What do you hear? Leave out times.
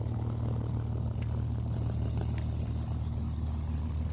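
A small engine idling steadily.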